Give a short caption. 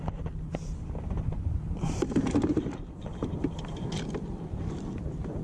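A boat motor hums steadily at low pitch, with indistinct voices now and then.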